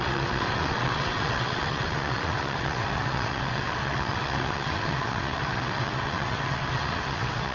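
Jet engines of an easyJet Airbus A320-family airliner running steadily at low power as it rolls slowly along the runway: an even rumble with a faint steady whine.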